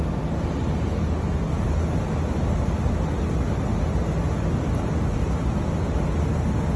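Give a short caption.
Salt refinery machinery and conveyor belts running: a loud, steady mechanical drone with a low hum underneath.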